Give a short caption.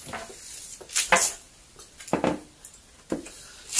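A small child eating: a handful of soft, separate mouth smacks and scrapes of a plastic fork in a takeout tray of spaghetti, with quiet between them.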